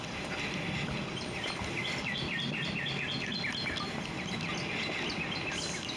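A songbird singing a fast trill of about a dozen repeated, slightly down-slurred notes for about two seconds, starting about one and a half seconds in. Under it are the soft, irregular sounds of someone walking on a dirt trail.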